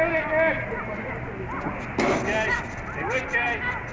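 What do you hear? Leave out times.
Scattered distant shouts and calls of people at a youth soccer game, short rising-and-falling cries over a steady outdoor background.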